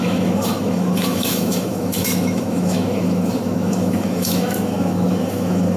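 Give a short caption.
Close-up eating sounds: a person chewing and biting noodles and dried fish.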